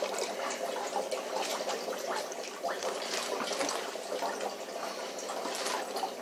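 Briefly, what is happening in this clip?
Water trickling and dripping steadily, with many small irregular splashes.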